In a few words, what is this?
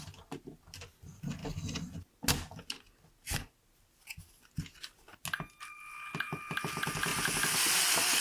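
LEGO bricks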